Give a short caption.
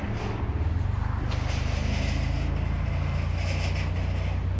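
Steady low rumble of a vehicle moving over asphalt, with road noise and short scattered bumps and rattles.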